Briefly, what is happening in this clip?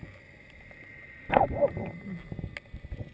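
Underwater sound heard through the camera's waterproof housing: scattered sharp clicks and muffled knocks, with a faint high whine that slowly drifts lower.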